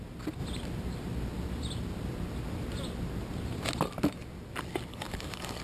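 Two sharp clicks in quick succession about three and a half seconds in, from the moped clutch and its cardboard box being handled, over a quiet outdoor background with a few faint high chirps.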